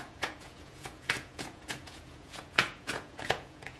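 A tarot deck being shuffled by hand: a run of irregular, crisp card snaps and slaps, the loudest just under three seconds in.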